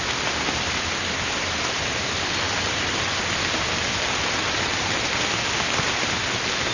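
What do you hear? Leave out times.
Steady rain: an even hiss with a few sharper drop impacts now and then.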